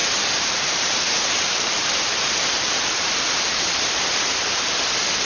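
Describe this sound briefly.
Dry-ice blasting gun spraying into an engine bay: a loud, steady hiss of the compressed-air jet carrying dry-ice pellets, unbroken throughout.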